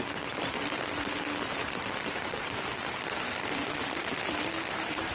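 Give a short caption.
Steady rain falling on a rooftop: an even hiss of many fine drops, unchanging throughout.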